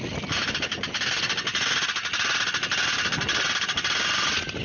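Electric demolition hammer running with its chisel bit against an angle grinder's clamping nut, a rapid hammering that starts about half a second in and stops shortly before the end. The blows are used to knock loose the nut holding the grinder's diamond cutting disc.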